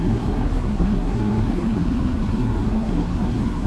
Veliuona, Lithuania, on the mound
small microphones placed in the stone altar on Veliuona mound